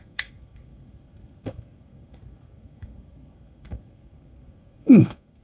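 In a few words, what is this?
screwdriver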